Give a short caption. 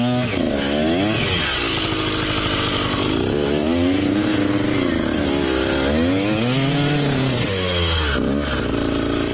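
Dirt bike engine revving up and down in repeated swells as the rider works the throttle, labouring up a steep, rocky trail.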